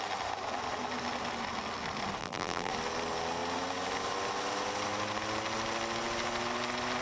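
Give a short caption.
Small two-stroke engine of a bambino go-kart, heard onboard, revving under load through a lap.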